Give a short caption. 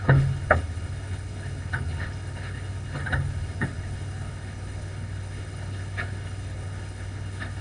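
A few scattered knocks and clicks inside a stopped race car's cockpit over a low steady hum.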